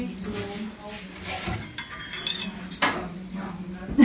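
Porcelain tableware clinking: a teaspoon and cup knocking against a china saucer, two sharp clinks about two and three seconds in, the first with a bright ring.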